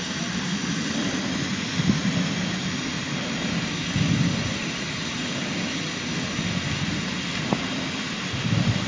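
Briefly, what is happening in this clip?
Steady hiss of a lawn sprinkler spraying water.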